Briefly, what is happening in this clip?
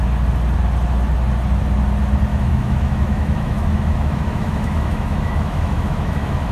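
Scania N94UD OmniDekka double-decker bus's diesel engine pulling hard, heard from inside the passenger saloon.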